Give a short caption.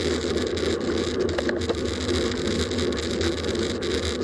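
Steady loud roar of wind and road noise on a camera travelling with a bicycle at racing speed.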